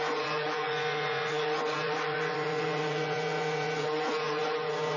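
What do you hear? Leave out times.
CNC flatbed cutting machine running, a steady pitched machine hum with many overtones.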